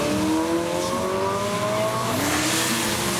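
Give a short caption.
Supercars accelerating hard away one after another, including a Ferrari 458 Spider and a Lamborghini Aventador roadster. The engine pitch climbs, drops back at each upshift and climbs again several times. There is a hiss of tyres on wet pavement.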